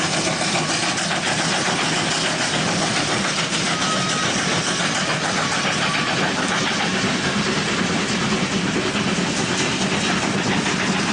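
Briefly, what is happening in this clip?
Steam locomotive passing, hauling a train of passenger coaches: its steady exhaust beat mixed with the rumble and clatter of the coaches' wheels on the rails.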